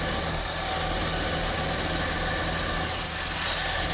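Coleman CT200U mini bike's small single-cylinder engine running steadily at riding speed, with tyre and wind noise from the gravel road.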